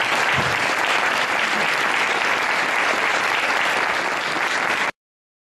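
Audience applauding steadily, the clapping cut off abruptly about five seconds in.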